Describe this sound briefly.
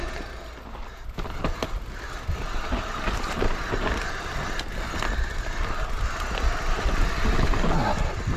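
Mountain bike riding down a rough, rutted dirt track: tyres rolling and clattering over stones and ruts, with knocks and rattles from the bike and wind rumbling on the microphone.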